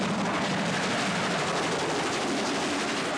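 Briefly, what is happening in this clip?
Steam locomotive working hard at speed, its exhaust beats coming in a fast, steady, rattling stream.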